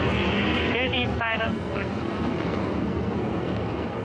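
Soyuz-FG rocket climbing after liftoff, its engines making a steady, even noise. Brief fragments of a voice come over it about a second in.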